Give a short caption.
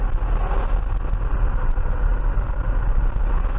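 Steady low rumble of a car's engine and tyres on the road, heard inside the cabin while driving.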